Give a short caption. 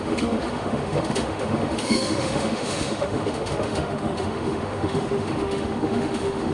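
SANCN RH-1/SHH-IVd automatic paint shaker running, shaking a clamped can of paint with a steady, loud mechanical rattle and clatter. The machine is mixing tinting colours into white base paint.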